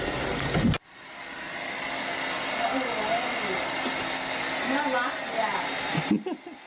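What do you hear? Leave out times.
Handheld hair dryer running steadily, a rushing blow of air over a faint motor hum, as it is used to blow-dry and straighten hair.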